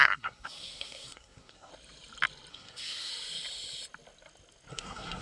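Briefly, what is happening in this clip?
Scuba diver breathing through a regulator underwater.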